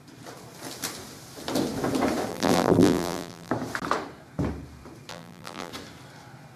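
Push broom sweeping a wooden parquet floor: bristles swishing in strokes, loudest about three seconds in, followed by a few short knocks.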